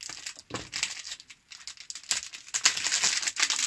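Plastic bag and tissue-paper wrapping crinkling and rustling as it is cut and pulled open by hand, in irregular bursts that grow denser about halfway through.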